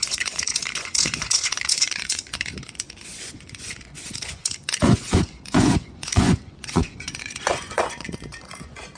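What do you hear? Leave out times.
Aerosol spray paint cans hissing in short bursts and longer sprays, among many clicks and clinks of cans and caps, rubbing and scraping on the painting surface.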